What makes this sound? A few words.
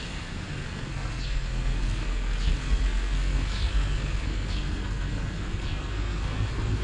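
car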